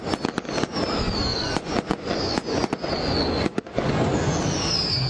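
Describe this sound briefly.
Fireworks going off.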